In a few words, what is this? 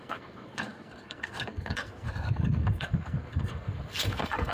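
dog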